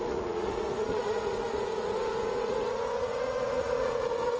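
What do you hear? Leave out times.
ZMR250 mini quadcopter's brushless motors and propellers whining in flight, the pitch drifting up and down with the throttle. A thin, steady high-pitched tone sits above it.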